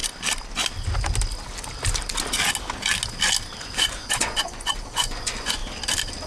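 Hand-held metal scaler scraping scales off a fish in quick, uneven strokes, each a short rasping click, with a few dull knocks against the wooden board about half a second in.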